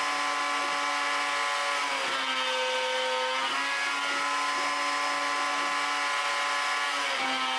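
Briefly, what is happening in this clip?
Router on a homemade CNC machine whining steadily as its bit cuts pockets into a wooden guitar body blank.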